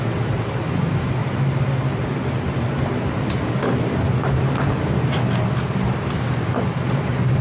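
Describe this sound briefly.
Light clicks and rustling of wires and a power-cord connector being handled inside an opened rice cooker, over a steady background hum.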